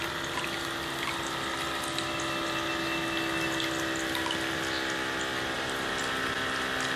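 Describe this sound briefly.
Water trickling from one small clay cup into the next and splashing into the pebble-filled basin of a homemade tabletop fountain: a steady flow with fine drip splashes.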